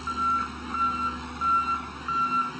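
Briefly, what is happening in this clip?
Motor grader's reversing alarm beeping.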